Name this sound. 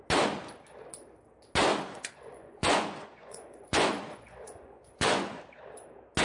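pistol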